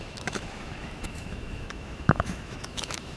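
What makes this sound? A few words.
plastic bag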